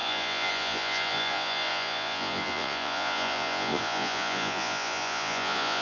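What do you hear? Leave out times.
Boeing 737-200's Pratt & Whitney JT8D turbofan engines running with a steady whine as the jet taxis.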